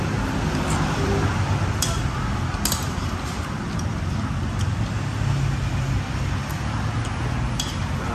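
Steady low rumble of road traffic, with a few sharp clinks of metal spoons and forks against plastic noodle bowls.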